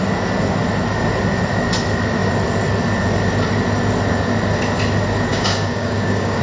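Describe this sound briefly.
Steady machine hum and hiss with a thin, constant high whine, the running of a shop's refrigeration or ventilation, with a few faint clicks.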